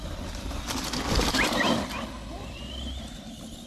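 HSP Wolverine Pro radio-controlled car driving off across grass: a loud rough burst of tyres churning grass and leaf litter about a second in, followed by a faint rising whine as it pulls away.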